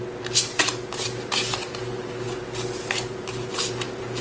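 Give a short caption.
Paper cards being handled and flipped through: a string of short, crisp rustles and flicks, irregularly spaced, over a steady low hum.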